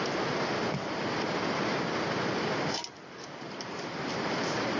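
River water rushing steadily. A sharp click comes about a second in, and about three seconds in the rushing drops away suddenly, then swells back up.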